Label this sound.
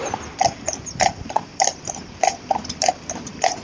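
horse hooves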